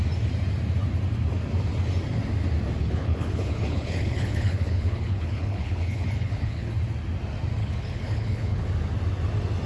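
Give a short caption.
Double-stack intermodal container train rolling past on its well cars: a steady, loud rumble of steel wheels on rail.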